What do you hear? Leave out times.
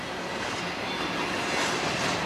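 BNSF double-stack intermodal train's container-laden well cars rolling past: a steady rumble of steel wheels on rail with repeated clicks and knocks as the wheels cross rail joints.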